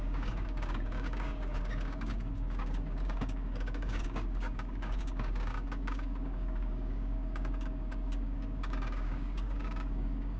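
John Deere 6930 tractor's six-cylinder diesel engine running steadily, heard from inside the cab, with frequent light clicks and rattles.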